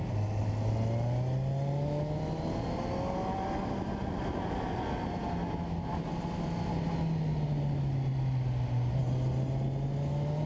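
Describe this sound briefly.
Motorcycle engine heard from on board, its pitch rising and falling again and again as the throttle is opened and closed through a run of bends, over a steady rush of wind and road noise.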